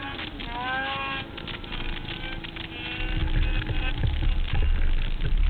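Turbocharged two-stroke snowmobile engine revving, its pitch swinging up and down and climbing sharply about half a second in before holding a steady note. From about halfway a low rumble with buffeting takes over, with a sharp thump about four and a half seconds in.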